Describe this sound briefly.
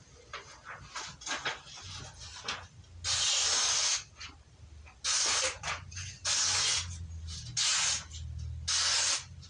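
A freshly sharpened Victorinox kitchen knife slicing through a hand-held sheet of paper, about six cuts, each a short hissing rasp.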